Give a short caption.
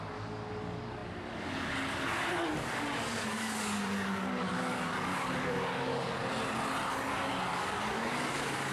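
Several cars lapping a racetrack at speed, one after another, their engines overlapping as they pass. The engine pitch rises and falls as they brake and accelerate through the corners.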